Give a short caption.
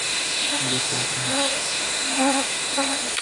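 Insects calling in the bush: a steady, high-pitched pulsing trill that runs on evenly.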